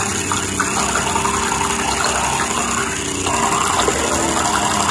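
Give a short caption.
Vintage K&O battery-powered toy Evinrude outboard running on three volts with its propeller in a jar of water.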